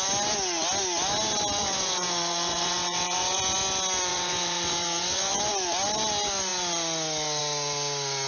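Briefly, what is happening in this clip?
Modified (Bakerized) Jonsered chainsaw running flat out while cutting through a log: its high engine note sags as the chain bites into the wood.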